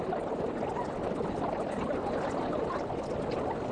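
Steady hubbub of a large crowd of runners talking at once, with no single voice standing out.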